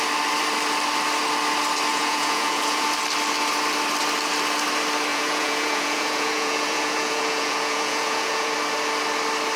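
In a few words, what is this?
machine hum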